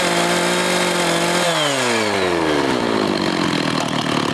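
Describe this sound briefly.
Stihl 066 two-stroke chainsaw running at full throttle, ripping a cedar log lengthwise in a chainsaw mill, its pitch held steady under load.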